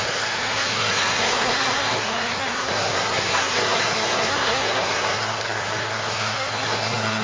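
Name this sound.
waves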